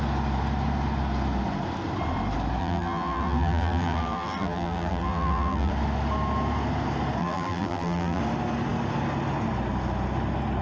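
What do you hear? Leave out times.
Caterpillar 950E wheel loader's diesel engine working, its pitch rising and falling again and again as it revs through loading and manoeuvring.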